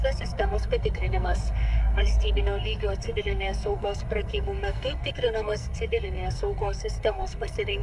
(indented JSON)
{
  "title": "Utena, Lithuania, emergency alarm system test",
  "date": "2021-05-12 15:00:00",
  "description": "Sirens in the city. Civil protection/emergency alarm system test. I went closer to sound source (siren) with my son We took a FM radio and recorded all alarms and radio warnings. This was some kind of alarm training for possible nuclear incident in Belorusian power plant.",
  "latitude": "55.50",
  "longitude": "25.64",
  "altitude": "131",
  "timezone": "Europe/Vilnius"
}